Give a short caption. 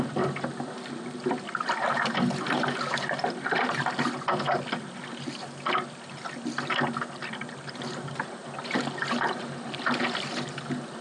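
Paddle strokes in the water.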